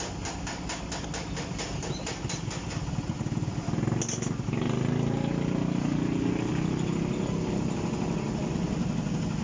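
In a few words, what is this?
motorcycle engine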